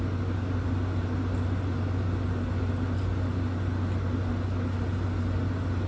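Steady low background hum with an even hiss, unchanging and with no distinct sounds over it.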